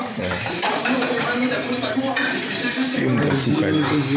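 Serving utensils clinking and scraping against platters and plates as food is served at a buffet, a few sharp clinks standing out. Voices talk in the background, more from about three seconds in.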